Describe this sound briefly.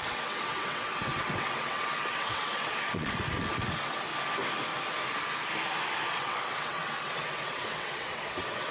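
Vacuum cleaner running steadily with a high, even motor whine, with a few short low thuds as it is moved about.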